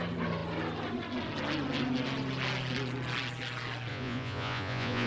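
North American P-51 Mustang flying past, its V-12 piston engine and propeller running steadily. The engine note drops in pitch about one and a half seconds in as the aircraft passes.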